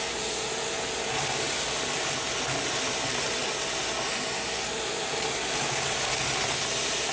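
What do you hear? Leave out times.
Shark vacuum running through its crevice tool, a steady motor whine over rushing air, with confetti and sequins crackling as they are sucked up the nozzle.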